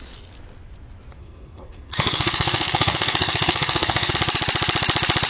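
Airsoft gun firing one sustained full-auto burst of rapid, evenly spaced shots. It starts about one and a half seconds in, lasts roughly three and a half seconds and cuts off suddenly.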